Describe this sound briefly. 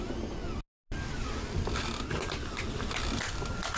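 Handling noise: a run of light clicks, taps and knocks as objects are picked up and moved about.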